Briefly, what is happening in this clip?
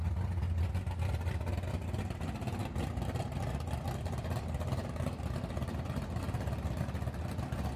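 Several muscle-car engines idle and rumble loudly.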